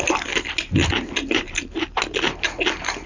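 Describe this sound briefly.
Close-up eating of rotisserie chicken: steady wet chewing and biting with many small clicking mouth noises.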